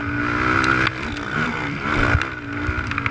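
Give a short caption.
Honda TRX450R racing quad's single-cylinder four-stroke engine under hard riding, revving up and down through acceleration and shifts, with repeated sharp knocks as the quad pounds over the rough track.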